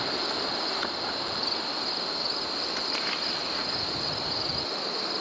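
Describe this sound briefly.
A steady, high-pitched chorus of insects, an unbroken trill that holds at one pitch.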